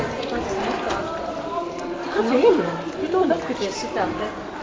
Inside a pig shed on a local farm yard. A pig peeing, a water bucket, pig mouth sounds and some talking visitors.
Hupperdange, Bauernhof, Schweinestall
In einem Schweinestall auf einem regionalen Bauernhof. Ein Schwein lässt Wasser, ein Wasserkübel, Geräusche vom Schweinemaul und einige sprechende Besucher. Aufgenommen von Pierre Obertin während eines Stadtfestes im Juni 2011.
Hupperdange, ferme, porcherie
Dans la porcherie d’une ferme de la région. Un cochon urine, un seau d’eau, le bruit de la gueule du cochon et la discussion de quelques visiteurs.
Enregistré par Pierre Obertin en mai 2011 au cours d’une fête en ville en juin 2011.
Project - Klangraum Our - topographic field recordings, sound objects and social ambiences